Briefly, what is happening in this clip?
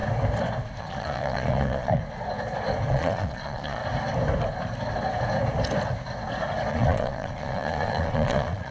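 Water spraying and splashing inside a running Bosch dishwasher, heard from a camera inside the tub, as the wash pump drives the spray arms and water hits the racks and the camera.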